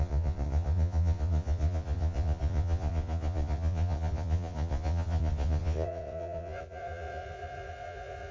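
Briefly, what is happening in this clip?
Miniature steam train running, heard from the car behind the locomotive as a steady rumble with rapid clatter.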